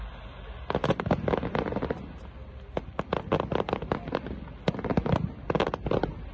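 Aerial fireworks display: shells bursting in rapid volleys of sharp bangs and crackles, three dense clusters about two seconds apart with short lulls between.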